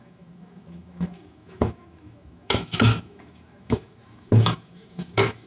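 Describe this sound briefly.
Eating by hand from a plate: scattered short clicks and smacks of fingers, food and mouth.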